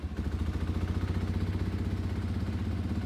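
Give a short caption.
A small boat's engine runs steadily with a strong low hum as the boat pushes through thick water hyacinth, the heavy load making it hard to move forward.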